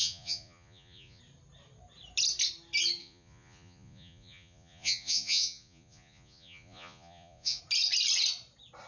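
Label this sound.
lovebird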